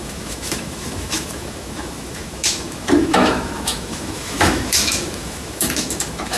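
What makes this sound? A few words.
cockatiel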